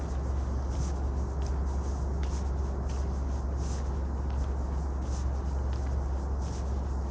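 Footsteps of someone walking at an even pace, faint regular scuffs over a steady low rumble.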